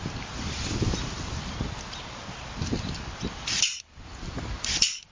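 Wind rumbling on the microphone, with two short sharp hisses near the end: a hydraulic tree-injection gun squirting its measured dose out through the four-point needle tip when the trigger is pulled.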